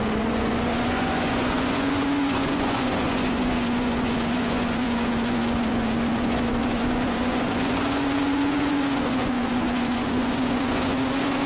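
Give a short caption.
Race car engine heard at very loud level from on board at speed, over heavy wind and road noise. Its pitch climbs and falls as it accelerates, changes gear and slows for corners.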